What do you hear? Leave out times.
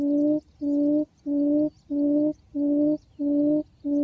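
Recorded quail call played as a trapping lure.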